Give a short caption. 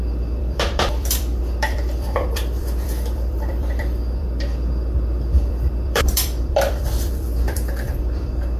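Scattered clicks and knocks of spice jars, their plastic caps and a measuring spoon being handled on a stone countertop.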